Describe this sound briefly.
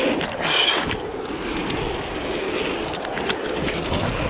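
Mountain bike rolling fast over packed dirt jumps: the knobbly tyres rumble on the dirt, with scattered clicks, knocks and rattles from the bike and wind buffeting the camera's microphone.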